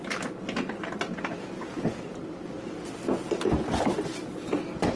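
Irregular clicks, knocks and light clatter of containers and shelves being handled inside an open refrigerator freezer compartment, with a sharper knock about four and a half seconds in.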